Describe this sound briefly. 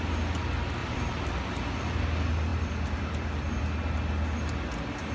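Steady low machine hum with an even hiss, the running noise of the lab's vacuum-coater equipment and air handling. A few faint metallic ticks come through as a hex key works the set screws on the sputtering cathode's target shroud.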